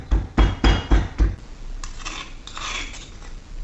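Stone pestle pounding peeled garlic cloves in a stone mortar, about six blows at roughly four a second. After about a second and a half it gives way to a metal spoon scraping the crushed garlic off the stone.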